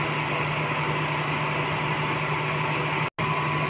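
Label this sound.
machinery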